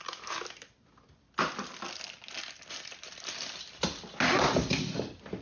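Small cardboard Tomica toy-car box and its packaging being opened by hand, rustling and crinkling irregularly. The sound breaks off briefly about half a second in, and the loudest crinkling comes about four seconds in.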